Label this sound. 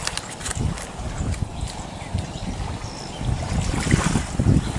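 waves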